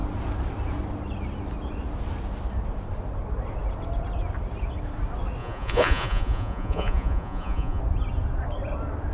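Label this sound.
golf club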